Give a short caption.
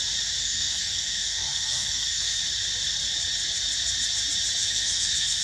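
A steady chorus of forest insects, a continuous high-pitched buzzing drone at several pitches at once, with a fine rapid pulsing in the highest layer.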